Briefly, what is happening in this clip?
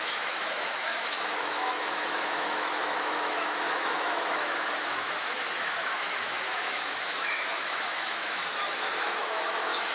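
Steady rushing hiss of water on a flooded town street, with cars driving slowly through the floodwater.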